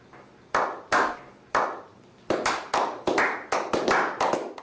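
Slow clap by a small group of men: single echoing handclaps about a second apart, quickening into rapid applause about two and a half seconds in.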